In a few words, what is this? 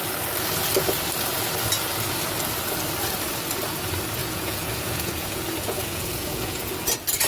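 frying pan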